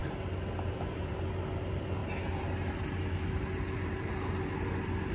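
Crop sprayer's engine idling steadily: a low, even hum with a constant tone above it.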